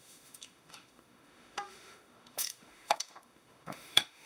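Chopsticks clinking against a metal soup pot: several sharp clinks in the second half, some with a brief metallic ring, between soft eating sounds.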